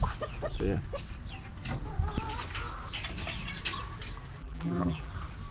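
Chickens clucking softly while pecking at watermelon held out by hand, with short sharp taps from their beaks striking the fruit.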